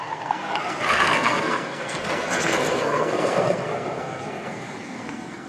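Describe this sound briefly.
F-35C Lightning II jet engine making an arrested carrier landing.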